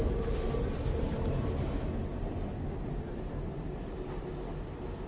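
Kirnitzschtalbahn tram train rolling away along its track, a rumble with a steady hum that drops out about one and a half seconds in, then the rumble slowly fades as the tram recedes.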